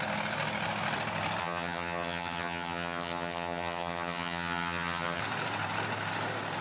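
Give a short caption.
Engine of a green tube-frame buggy running steadily.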